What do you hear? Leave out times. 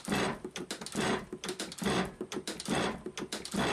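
A small hand-cranked metal shaper cutting along the chain-drilled edge of a metal plate: the tool scrapes and clatters in a steady rhythm, stroke after stroke, with a long stroke and a fair bit of feed.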